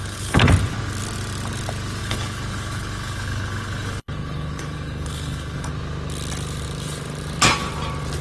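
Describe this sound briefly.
Several sharp bangs of a mountain bike landing on concrete after hops.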